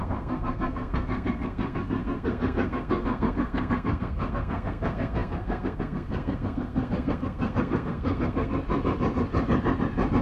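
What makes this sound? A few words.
steam locomotive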